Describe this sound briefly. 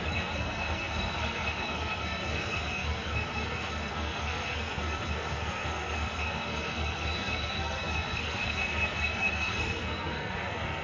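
Diesel locomotive engine running close by: a steady low throb with a constant high whine over it.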